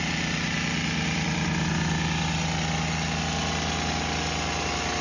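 Vibratory plate compactor running steadily, its engine and vibrating base plate compacting the soil base.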